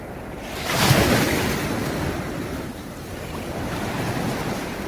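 Small waves washing in over a shallow stony shoreline, with a surge of wash about half a second in and another near the end.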